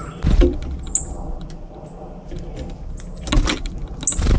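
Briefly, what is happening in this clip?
Small songbirds giving short, high chirps at a tube seed feeder, five or six scattered notes. Several dull thumps and knocks come in between.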